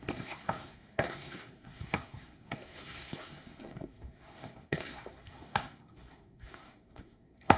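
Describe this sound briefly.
Halved Brussels sprouts being stirred with a large spoon in a plastic mixing bowl.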